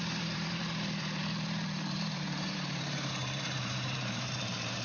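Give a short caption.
Pulling trucks' diesel engines running hard under full load as they drag a weight-transfer sled. The first truck's engine fades, with a whistle falling in pitch.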